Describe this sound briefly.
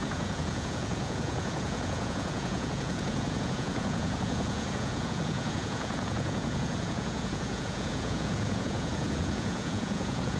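CH-47 Chinook twin-turbine, tandem-rotor helicopters running on the ground, their rotors turning. The rotor and engine noise is loud and steady, with a thin high whine above it.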